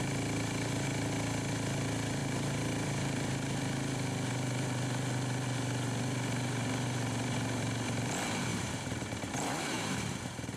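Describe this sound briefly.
2012 Yamaha YZ 250 F's single-cylinder four-stroke engine running through a LeoVince X3 stainless steel/titanium full exhaust system.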